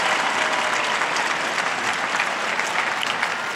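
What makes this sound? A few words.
crowd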